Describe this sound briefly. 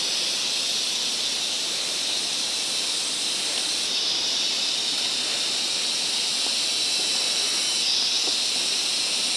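Steady, high-pitched hiss of an insect chorus droning without a break.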